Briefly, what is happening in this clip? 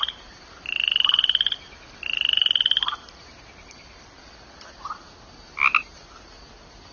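Frog calls: scattered short chirps.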